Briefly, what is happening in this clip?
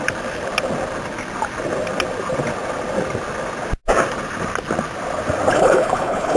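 Muffled underwater sound heard through a submerged camera: a steady rush of water.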